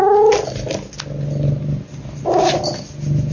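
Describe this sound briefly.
Domestic cat purring close to the microphone, the purr swelling and fading with its breathing.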